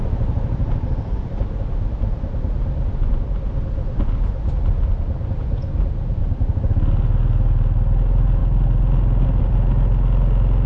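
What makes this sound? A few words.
motorcycle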